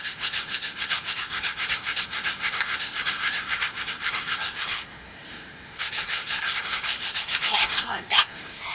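Sandpaper rubbed by hand along a wooden hiking stick, fast back-and-forth rasping strokes several a second to smooth the wood. The strokes pause briefly about five seconds in, resume a second later, and stop about eight seconds in.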